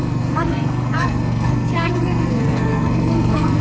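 A small engine running steadily with an even low drone. Faint distant voices can be heard over it.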